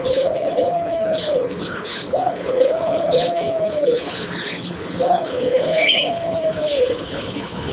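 White ringneck dove cooing three times, each coo a drawn-out rising, held and falling note repeated about every two and a half seconds. Cockatiels add a few short high chirps between the coos.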